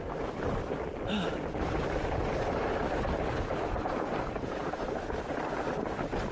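Mountain bike riding down a rough dirt trail: wind buffeting the microphone over the rumble and rattle of tyres and frame on the ground, with a brief pitched sound about a second in.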